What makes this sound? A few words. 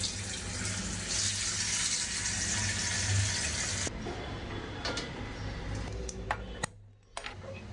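cooking pot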